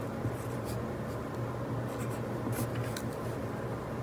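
Ballpoint pen writing on lined notebook paper: a run of short, faint, irregular scratching strokes as the characters are formed.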